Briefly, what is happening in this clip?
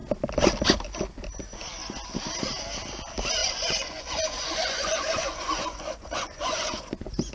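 Electric RC rock crawler driving, its motor and gears whining steadily.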